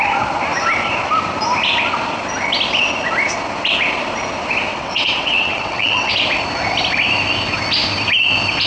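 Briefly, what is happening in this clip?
Birds chirping and singing: many short rising whistles and calls overlapping.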